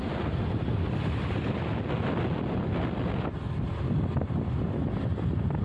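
Wind buffeting the microphone on a moving motorbike: a loud, steady low rumble of wind and riding noise.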